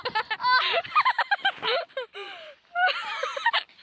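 Boys' excited shouting and yelping with no clear words, the voices swooping up and down in pitch, with a brief lull about two and a half seconds in.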